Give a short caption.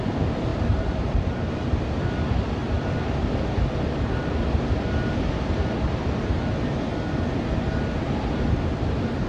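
Steady roar of a C-17 Globemaster III's four turbofan engines running on the ground.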